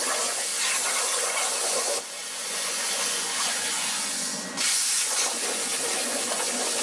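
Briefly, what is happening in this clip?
Plasma arc from an Everlast PowerPlasma 60S with an S75 torch cutting 3/8 in steel: a loud, steady hiss.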